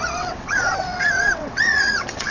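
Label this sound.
puppy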